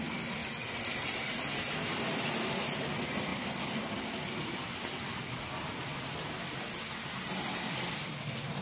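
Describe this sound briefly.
Model trains running on a layout track.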